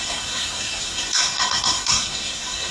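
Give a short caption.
Stirring a pot of fish and vegetable soup: a few quick clicks of the spatula against the metal pot over a steady hiss from the stove.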